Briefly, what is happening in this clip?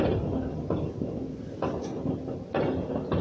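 New Year's Eve fireworks and firecrackers going off: a string of irregular sharp bangs.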